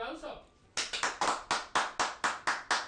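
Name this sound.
clapping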